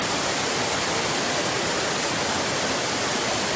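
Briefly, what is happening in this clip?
Mountain river rushing over rocks and spilling into a deep pothole pool in a rocky gorge: a loud, steady rush of whitewater.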